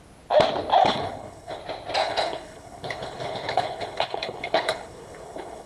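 Two loud sharp cracks about half a second apart, then a scattered run of lighter clicks and gritty scuffs, like steps over debris on a concrete floor.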